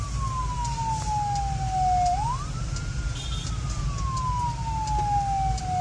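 Emergency siren wailing in a slow cycle: a long falling tone, then a quick rise, about once every four seconds. A low engine and road rumble from inside the vehicle runs beneath it.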